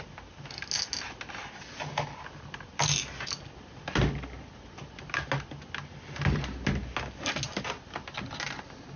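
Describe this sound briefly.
Scattered clicks and knocks of a Dell Inspiron N5110 laptop's plastic case being handled, shifted on a desk and worked on with a screwdriver.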